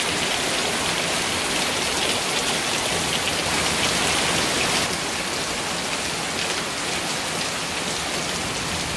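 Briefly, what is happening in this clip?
Heavy, steady rain falling on trees and lawn, a dense even hiss.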